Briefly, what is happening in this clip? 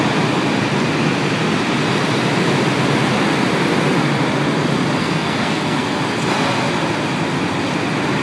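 Dense city intersection traffic, many motor scooters and cars idling and pulling through together.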